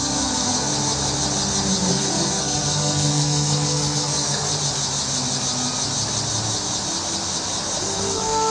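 Crickets chirping in a steady, fast-pulsing chorus. Soft low held tones sound under it and fade out about three quarters of the way through, and a rising run of higher notes begins near the end.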